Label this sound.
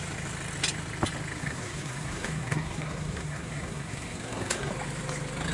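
tractor engine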